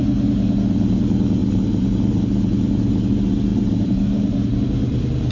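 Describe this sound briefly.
Ford Mustang Mach 1's V8 running steadily through Magnaflow mufflers.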